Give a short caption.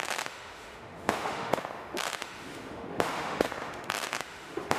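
Weco Tristan 19-shot, 20 mm consumer firework battery firing.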